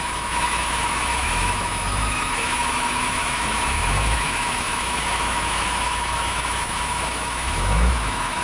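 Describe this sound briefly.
Large vertical band saw running steadily with a constant whine, its blade cutting planks of red durian wood.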